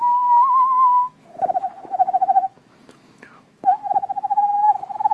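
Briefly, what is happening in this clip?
A person whistling a wandering tune in short phrases, separated by brief pauses. Later the notes drop lower and waver rapidly in a warble, ending in a quick upward slide.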